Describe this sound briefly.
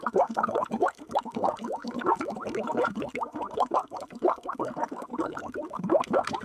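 A continuous bubbling sound: a dense run of very short, quick rising chirps, muffled, with nothing above about 2 kHz.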